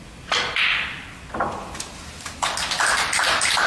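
Snooker shot: the cue tip strikes the cue ball with a sharp click, the cue ball clacks into a red about a quarter-second later, and a duller knock follows about a second after as the red goes to the pocket. From past halfway comes a run of quick, irregular light clicks.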